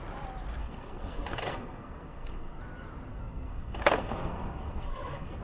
Binckhorst, Laak, The Netherlands - skater kid
skateboarder recorded with sennheiser ME-66 and computer